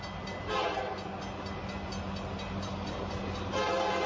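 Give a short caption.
Level-crossing warning signal ringing in a fast, even rhythm as a train approaches.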